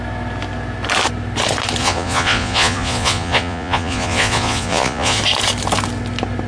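A crinkly plastic pouch of spirulina powder being handled by fingers, giving a quick run of irregular crinkling crackles that starts about a second in and goes on until near the end.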